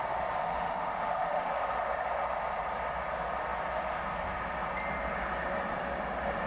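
Cross Country Class 43 HST running through at high speed: a loud, steady rushing of the train on the rails.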